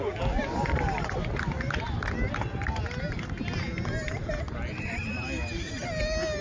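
Shouted calls and voices of players and spectators across the field, some of them high-pitched and drawn out, over a steady low rumble.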